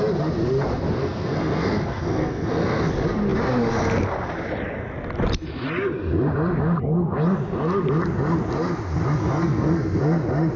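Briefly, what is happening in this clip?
Jet ski engine running at speed, its pitch wavering up and down constantly over a steady rushing noise.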